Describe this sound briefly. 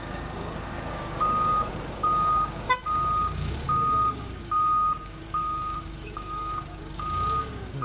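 Forklift engine running.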